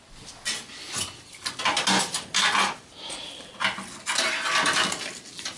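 Irregular metallic clanks and rattles from gloved hands handling and moving a bare sheet-steel desktop computer case.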